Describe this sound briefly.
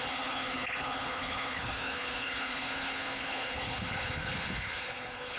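XCell Tempest model helicopter's OS .91 two-stroke glow engine and rotor running at high speed in aerobatic flight, a steady multi-toned whine.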